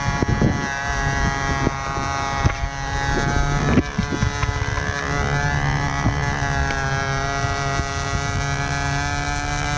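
The Enya 61 glow engine of a control-line stunt plane runs steadily in flight, its pitch wavering slightly as the plane circles. Wind buffets the microphone.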